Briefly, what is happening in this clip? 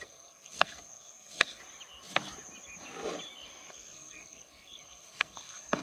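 A knife slicing dragon fruit on a plastic cutting board.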